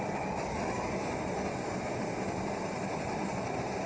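MAPP gas torch burning steadily into a small homemade forge: a constant, even rush of flame noise.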